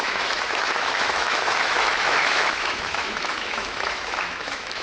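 Audience applauding, many hands clapping at once; the clapping swells about two seconds in and dies away near the end.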